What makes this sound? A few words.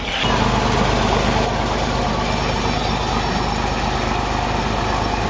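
road roller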